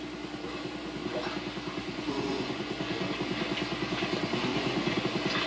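An engine running steadily with a fast, even low pulsing and a constant hum, growing gradually louder.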